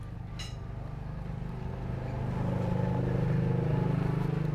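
A motor vehicle's engine passing by, its low hum growing louder to a peak a little past the middle and then easing off. A single sharp click about half a second in.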